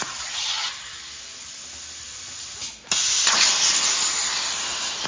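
CNC plasma cutter torch cutting a small aluminum spacer: a steady hiss of arc and air that eases off about half a second in, cuts out briefly about two and a half seconds in, comes back loud for a second cut and stops shortly before the end.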